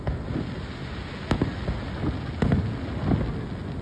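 Fireworks shells bursting overhead: a sharp bang about one and a half seconds in, then two close together near the three-quarter mark, over a steady rumbling background.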